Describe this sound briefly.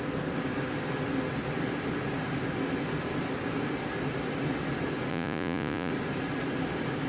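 Steady cabin drone inside a Boeing 747-8 airliner on approach: engine and airflow noise at an even level, with a few faint steady tones running through it.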